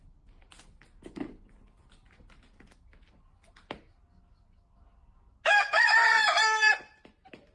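Rooster crowing once, loud, lasting about a second and a half, about six seconds in; a few faint taps come before it.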